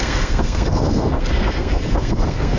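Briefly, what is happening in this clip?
Wind buffeting a chin-mounted action camera's microphone while riding a mountain bike fast down a dirt trail, mixed with tyre noise on the dirt and frequent small knocks and rattles from the bike.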